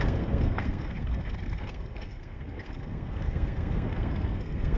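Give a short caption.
Wind buffeting a helmet camera's microphone during a fast mountain-bike descent, over the rumble of knobby tyres on a dirt trail and the bike rattling on bumps.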